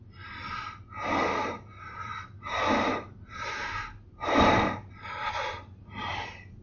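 A man breathing hard in short, audible breaths, about nine in a row; the loudest comes about four and a half seconds in.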